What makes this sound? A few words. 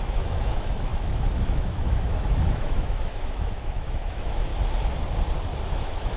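ocean waves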